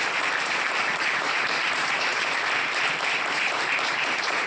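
Audience applauding: a steady round of clapping that fades out near the end.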